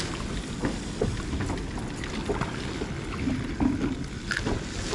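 Wind rumbling on the microphone, with a few small clicks and knocks scattered through it.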